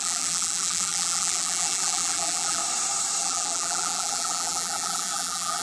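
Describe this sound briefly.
GWR 5101 Class Large Prairie 2-6-2 tank engine 4141 hissing steam as it draws slowly up close. The steady hiss grows louder throughout, with no clear exhaust beat.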